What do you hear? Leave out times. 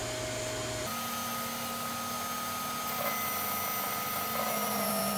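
Minleaf ML-MS1 mini table saw's small 480-watt motor running with a steady whine as its blade rips thin wood, fir strip and 10 mm plywood.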